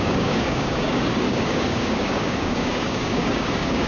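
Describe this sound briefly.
Taiwan Railway EMU3000 electric express train passing close below at speed.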